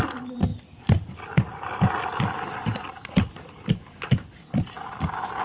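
Plastic toy dump truck rolling over rough concrete: a gritty rolling rasp that comes and goes, with regular clicks from the wheels about twice a second.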